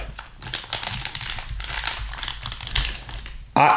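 Foil trading-card pack wrapper crinkling as it is handled and the cards are slid out, a run of faint crackles.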